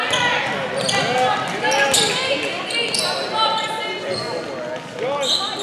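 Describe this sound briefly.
Basketball game on a hardwood gym floor: the ball bouncing with sharp knocks, under voices calling out, all echoing in the large hall.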